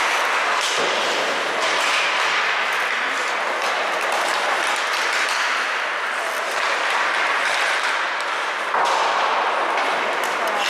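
Ice hockey play on the rink: skates scraping the ice over a steady din, with scattered clacks of sticks and puck and thuds against the boards. It gets louder about nine seconds in.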